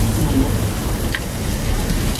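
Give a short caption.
Egg, sausages, ham and a meat patty sizzling steadily on a hot flat-top griddle, with sharp clicks of metal tongs and scissors working the food.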